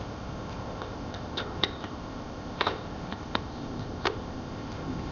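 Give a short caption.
A few light clicks of metal on metal.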